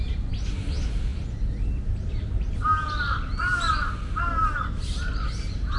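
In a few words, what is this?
bird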